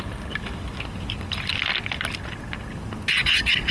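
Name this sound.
stone grinding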